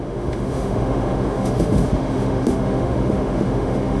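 A steady rumbling noise that builds over the first second, with light irregular clicks or taps from about one and a half seconds in.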